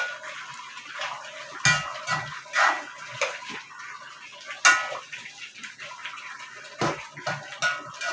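A spoon scraping and knocking against a pan as chicken pieces in a stew are stirred and turned: irregular clinks and scrapes, with the sharpest knocks about two seconds in, about five seconds in and near the end.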